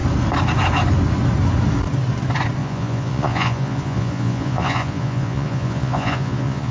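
Kitchen knife slicing through a seaweed-wrapped kimbap roll on a cutting board: a faint, short crunch of the blade going through the roll with each cut, several in a row at irregular spacing, over a low steady hum.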